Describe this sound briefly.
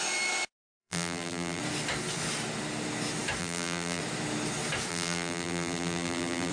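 Drapery cleaning machine's vacuum motor running steadily, its suction hose worked over hanging curtains, with a faint whine that wavers briefly.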